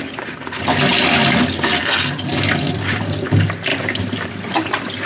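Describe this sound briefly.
A soapy sponge squeezed and worked by rubber-gloved hands in sudsy water in a stainless steel sink.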